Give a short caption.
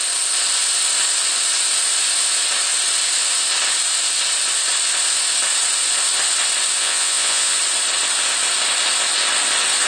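Arc welding on a steel engine-stand frame.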